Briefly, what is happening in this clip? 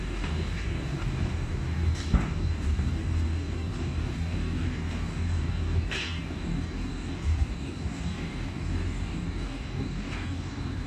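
Rotary veneer peeling lathe running while peeling a log, a steady low mechanical rumble with a faint steady high whine.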